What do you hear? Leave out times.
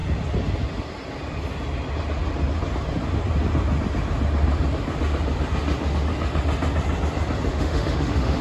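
Union Pacific autorack freight cars rolling past, a steady rumble and clatter of steel wheels on rail.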